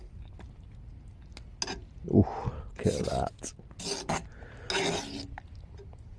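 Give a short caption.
Utensils stirring and scraping in a cast-iron pot of stew, with scattered knocks and clinks of metal on the pot and its wire handle.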